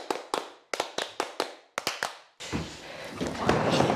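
A quick run of sharp taps, about four a second, then, about two and a half seconds in, the continuous rumble of skateboard wheels rolling down a wooden mini ramp as the skater drops in.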